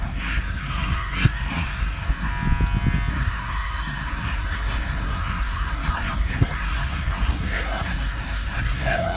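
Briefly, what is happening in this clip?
Distant shouts and calls from football players, over a steady low rumble of wind on the microphone.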